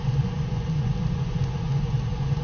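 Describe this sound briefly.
Brooks River water rushing over Brooks Falls and the rapids below it: a steady low rumble.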